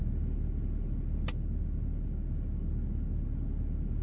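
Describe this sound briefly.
Vehicle engine idling steadily while stopped, a low even sound, with a few faint clicks scattered through.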